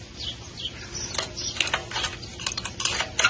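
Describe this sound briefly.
Birds chirping.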